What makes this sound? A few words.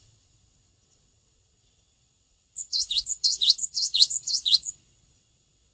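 tit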